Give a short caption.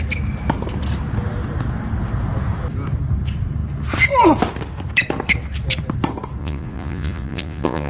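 Tennis rallies on a hard court.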